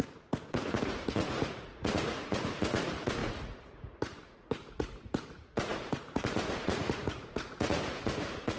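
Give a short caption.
A 71-shot Fireart Hypnotic fireworks cake firing its shots: sharp bangs in rapid runs, each run trailing off in a fading hiss.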